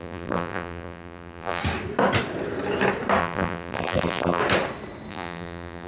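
Handling noise from a power cord and multimeter test leads being gripped and moved on a bench: scattered clicks, taps and rustles, busiest a little after the middle, with no motor running.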